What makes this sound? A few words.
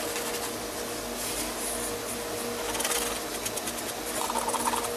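canvas handling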